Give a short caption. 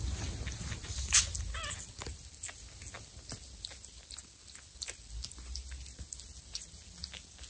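Soft wet licking and suckling sounds from a mother cat grooming her nursing kittens: a steady scatter of faint clicks and smacks.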